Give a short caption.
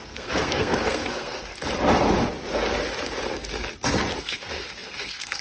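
Reformed gym chalk and sticks of school chalk being crushed and crumbled by hand, with repeated crunching strokes one after another.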